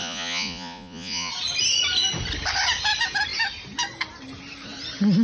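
Rainbow lorikeets chattering in short high squeaks while feeding. Near the end a much louder, low, wavering voice-like sound starts.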